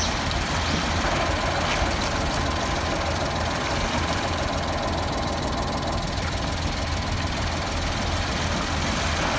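Steady outdoor background noise, a low rumble under a soft hiss, with a couple of short high chirps right at the start.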